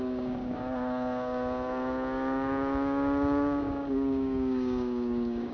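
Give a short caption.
Kawasaki ZX-6R's inline-four engine running under way.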